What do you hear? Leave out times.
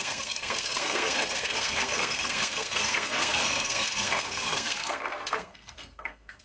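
Hoist chain clinking and rattling in long runs with short pauses, as the chain hoist lifts an engine.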